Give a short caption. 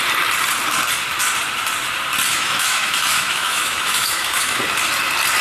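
Meths-fired Mamod SL1 live-steam toy locomotive running on its track, a fast continuous clicking and rattling of its small engine and wheels.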